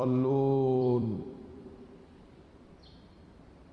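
A man's voice holding the drawn-out last syllable of a chanted greeting for about the first second and a half, then fading into low steady room noise. One faint, short high chirp comes about three seconds in.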